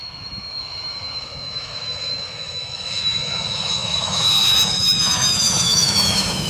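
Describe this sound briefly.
MiG-29 twin turbofan jet landing.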